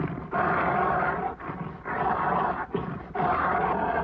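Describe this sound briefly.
Brown bear cubs humming while nursing from their mother.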